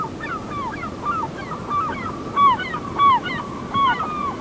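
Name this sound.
birds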